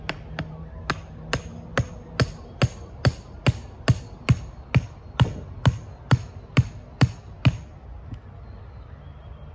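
Hammer driving a wooden stake into the ground: about twenty steady, evenly spaced blows, a little over two a second, stopping about seven and a half seconds in.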